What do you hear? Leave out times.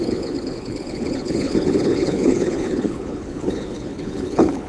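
Axial SCX10 RC rock crawler's electric motor and geartrain whining as it crawls over a log.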